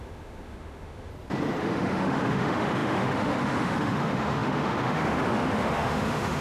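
Street ambience of a car driving past: a steady rush of tyre and road noise that starts suddenly about one and a half seconds in, with a few faint bird chirps above it.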